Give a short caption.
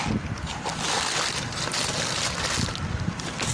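Paper food wrapper rustling and crinkling close to a phone microphone, with clicks and knocks as the phone is handled. Later come sips from a fountain-drink cup through a straw and low bumps of handling.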